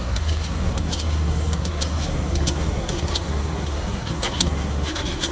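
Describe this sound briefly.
Light, scattered metallic clicks and clinks of small carburetor parts being handled, over a steady low hum.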